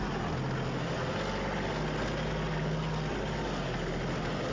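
Tractor engine running steadily while the tractor drives along, a steady low drone.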